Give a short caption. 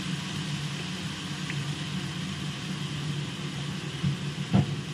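Shredded chicken and sliced onions sizzling in oil in a nonstick pan while a wooden spatula stirs them.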